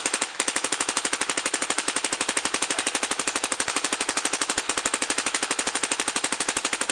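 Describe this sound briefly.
Dye NT paintball marker, on a 48/45 compressed-air tank, firing a continuous rapid, even string of shots.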